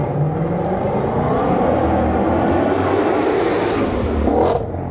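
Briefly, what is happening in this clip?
Ford Shelby GT500's supercharged V8 idling with a deep, steady hum, heard inside the cabin. After a sudden cut, the car accelerates hard down the street.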